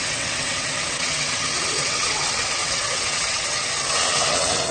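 A steady hissing noise, a little louder about four seconds in.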